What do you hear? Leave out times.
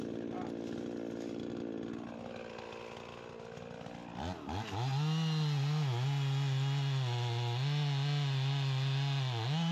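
Two-stroke chainsaw idling.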